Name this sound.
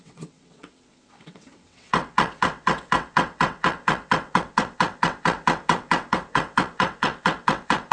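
leather punch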